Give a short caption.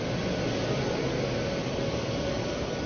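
Steady rumble of a moving motor vehicle: engine and road noise, even throughout.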